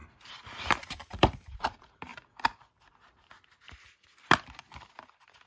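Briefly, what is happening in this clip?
A glossy folded paper poster being handled and folded by hand: paper rustling and crackling.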